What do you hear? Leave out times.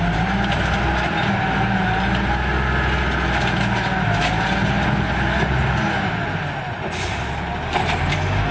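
Automated side-loader garbage truck's diesel engine running with a steady low rumble and a wavering whine, as the truck pulls up and its hydraulic arm lifts and tips a wheeled cart.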